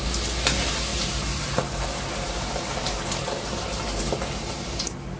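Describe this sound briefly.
Puri deep-frying in hot oil in a steel kadai, the oil sizzling steadily, with several sharp taps of a slotted spoon against the pan.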